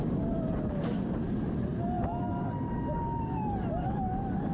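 Roller coaster ride heard from the front seat: steady rushing wind and the train's rumble on the track, with riders screaming from about two seconds in.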